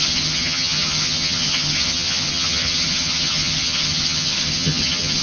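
Bone-in pork chops sizzling steadily in a cast-iron skillet of butter, olive oil and bacon grease.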